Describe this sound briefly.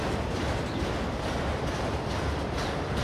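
Autorack freight cars of a long train rolling past close by: a steady rumble of wheels on rail.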